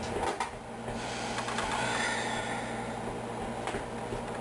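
Microwave oven running with a steady hum, with a couple of light clicks or knocks.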